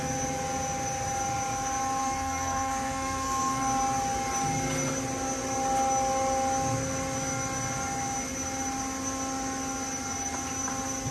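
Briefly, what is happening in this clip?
Mazak SQT-200 CNC lathe, powered up.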